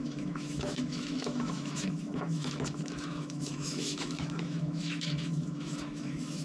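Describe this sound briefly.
Paracord rustling and sliding under the fingers as the cords are pushed through a tight gap in the woven collar, with scattered small clicks and taps. A steady low hum runs underneath.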